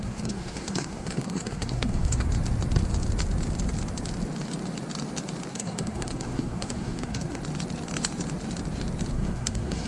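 Newly lit wood campfire crackling with many sharp, irregular snaps and pops. A low rumble comes and goes beneath it.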